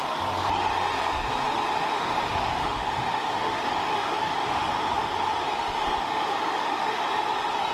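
Hair dryer running steadily while drying a wet dog after its bath: an even, unbroken rush of air with a constant hum.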